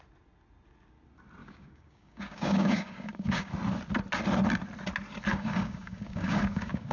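A gloved hand mixing wet, gritty homemade high-temperature cement in a bucket: irregular crunching and scraping strokes, starting about two seconds in after a near-silent start.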